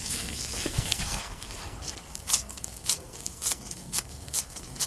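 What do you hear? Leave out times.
Gloved hands rolling a ball of potato and glutinous rice flour dough between the palms with a soft rubbing rustle.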